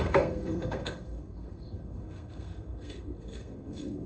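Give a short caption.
Sparse metal clinks and knocks from a Land Rover Series swivel pin housing being handled and seated on the swivel ball with its preload shims fitted.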